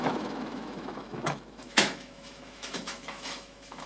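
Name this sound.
clicks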